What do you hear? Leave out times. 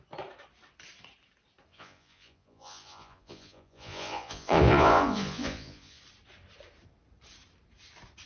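Photocards being laid out and moved about on a table by hand: scattered faint clicks and taps.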